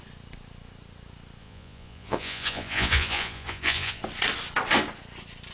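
Picture book being handled and its page turned: a cluster of short rustles and knocks from about two seconds in, after a couple of seconds of near silence.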